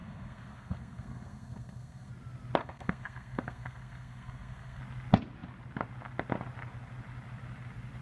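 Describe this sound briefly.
Aerial fireworks shells bursting in about twenty sharp bangs at irregular intervals, sometimes two or three in quick succession, over a steady low hum.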